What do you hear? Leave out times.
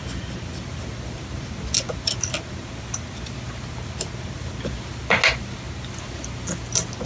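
Scattered light clicks and taps of a small metal bolt and nut being handled and fitted by hand.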